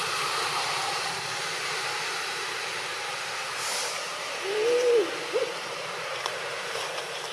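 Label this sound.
vehicle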